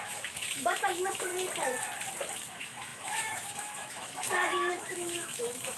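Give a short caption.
People's voices talking on and off, fainter than close speech, with short pauses between phrases.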